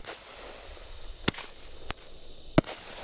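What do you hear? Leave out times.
Dominator 'Executioner' 500-gram, 20-shot consumer firework cake firing.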